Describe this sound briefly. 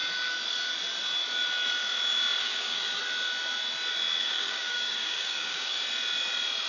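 Small indoor RC helicopter's electric motor and rotors whining in flight: a steady high whine whose pitch wavers slightly as the throttle shifts.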